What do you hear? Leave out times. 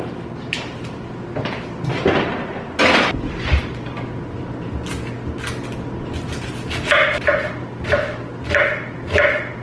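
Kitchen knife cutting through an onion on a wooden cutting board.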